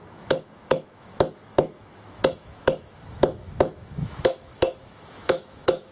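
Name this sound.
hammer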